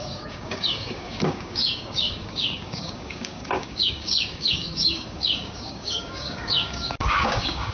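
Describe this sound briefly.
Birds chirping in quick runs of short high notes, with a few falling calls, and a few sharp knocks in between.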